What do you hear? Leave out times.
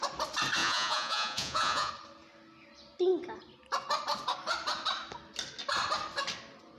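Domestic hens clucking and cackling in about four bouts of rapid calls with short quiet gaps between, alarmed at a child trying to catch them.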